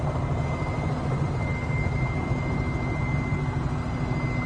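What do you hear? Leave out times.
Helicopter heard from inside the cabin, running steadily: a constant low rumble with a steady whine over it.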